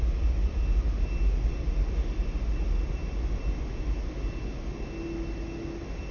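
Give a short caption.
Washington Metro 7000-series railcar heard from inside the car running through a tunnel.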